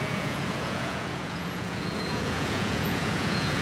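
Busy street traffic: a steady, even noise of passing vehicles.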